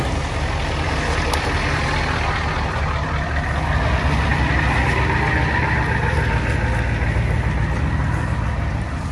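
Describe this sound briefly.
Motor vehicle driving.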